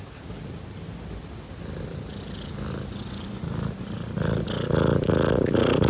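Young tabby cat purring, faint at first and growing loud near the end as the cat comes right up to the phone's microphone. The purring cuts off suddenly just before the end.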